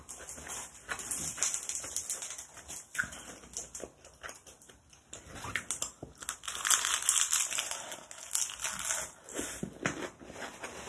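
Close-up eating sounds of kimchi bibimbap wrapped in roasted seaweed: wet mouth clicks and chewing throughout, with a louder stretch of crunchy, crinkly chewing from about six and a half to nine seconds in.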